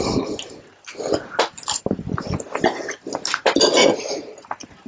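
Knife and fork cutting roast goose on a plate: irregular clinks and scrapes of metal cutlery against the plate.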